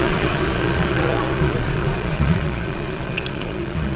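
Steady low background hum with faint hiss, and a few faint light ticks late on.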